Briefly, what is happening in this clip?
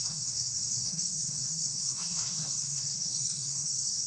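Steady, unbroken high-pitched insect chorus, over a low steady hum.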